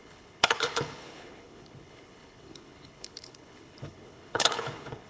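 Hard plastic LEGO Duplo pieces clicking and knocking together as they are handled. There are two sharp clicks about a second in, a few faint ticks, then a quick cluster of clicks near the end.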